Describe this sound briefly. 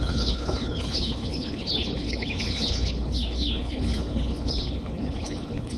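Small birds chirping.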